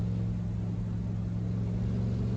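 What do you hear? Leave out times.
A 1982 Ford F-150's 302 V8 pulling the truck along, heard from inside the cab. The engine note climbs slowly and drops back sharply a few times, with a dip and a rising sweep early on. Some light rattles come through over it.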